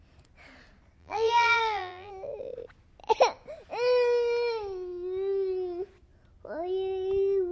Sound effects > Human sounds and actions
Recording of 1 year old sad and happy